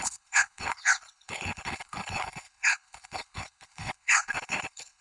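A dog barking in short single barks, about six of them at irregular gaps.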